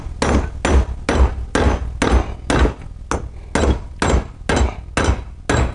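Hammer blows driving an old bearing race into a Land Rover Defender 90 rear hub, metal on metal: a steady run of about two strikes a second, each with a short metallic ring.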